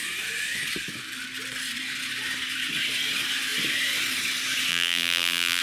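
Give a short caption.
Losi 1/24 micro RC truggies driving: a steady high whir of small electric motors and drivetrains, wavering up and down as the trucks speed up and slow, with a few brief knocks.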